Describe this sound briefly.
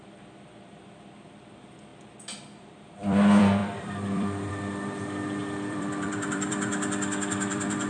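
Hytech CNC lathe starting its cycle: after a small click.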